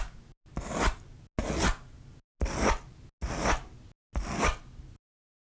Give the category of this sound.
Sound effects > Objects / House appliances